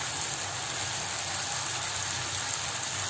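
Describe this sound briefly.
Peanut peyek batter deep-frying in hot oil in a large wok: a steady sizzle.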